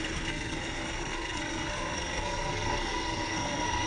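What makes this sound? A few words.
wood lathe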